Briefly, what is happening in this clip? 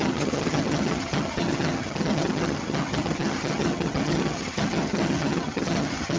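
Fireworks display.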